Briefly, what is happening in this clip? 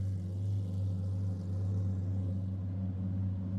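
Lamborghini Murciélago V12 engines running steadily at low revs as the wide-body cars creep past.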